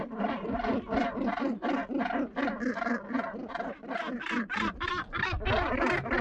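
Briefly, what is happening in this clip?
Northern gannet colony calling.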